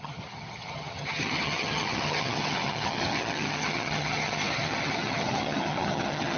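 Small sea waves washing onto a sandy shore: a steady hiss of surf that grows louder about a second in, swells again near the end, then fades.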